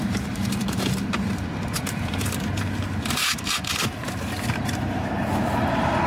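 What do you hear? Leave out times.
Scraping, crackling and knocking of a cardboard box and its packaging being handled and opened.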